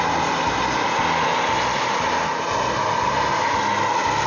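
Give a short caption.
Turbine engine of a large radio-controlled EC135 scale helicopter running with its rotors turning.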